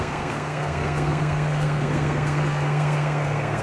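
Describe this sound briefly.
Wind buffeting the microphone over water lapping against a small boat.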